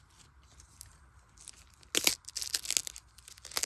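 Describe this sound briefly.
A bamboo shoot being dug out of soil with a knife and gloved hand: irregular scraping, crunching and tearing of earth and roots, with sharper cuts now and then.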